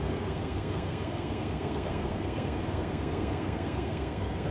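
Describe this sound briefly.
Steady low rumble of a standing train's diesel engine idling.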